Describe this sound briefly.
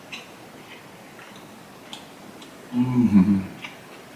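A person chewing a mouthful of a Cuban sandwich.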